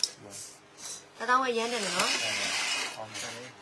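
A woman speaks a short phrase. About two seconds in there is a second of scraping and rustling as a tray of glass tumblers is slid off the table.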